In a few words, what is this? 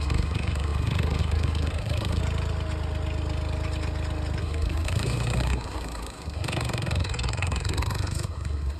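vehicle engine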